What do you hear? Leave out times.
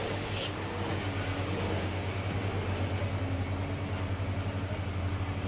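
Diesel engine of a truck-mounted crane running steadily under load while it hoists a wrecked truck.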